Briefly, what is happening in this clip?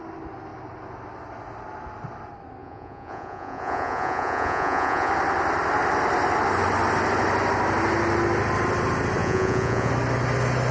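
Heavy diesel truck with a drawbar trailer driving past close by.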